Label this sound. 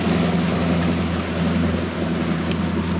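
outboard motor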